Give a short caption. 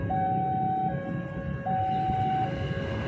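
Level-crossing warning signal sounding an alternating two-note ding-dong.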